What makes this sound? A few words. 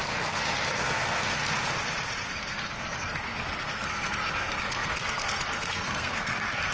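aircraft engine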